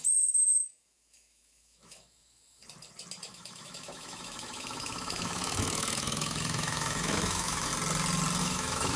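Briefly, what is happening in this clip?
Mamod SR1A model steam roller running under steam, its single oscillating-cylinder engine giving a steady hiss and rattle as it drives along.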